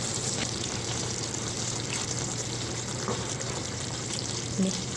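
A pan of pork mince and vegetables simmering on a gas burner while a wooden spoon stirs it, knocking lightly against the pan a few times.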